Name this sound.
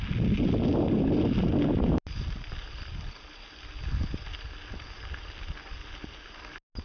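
wind noise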